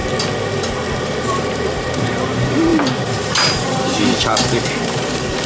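Lamb sizzling steadily on a tabletop barbecue grill as it is turned with metal tongs, with one sharp clink a little past halfway through.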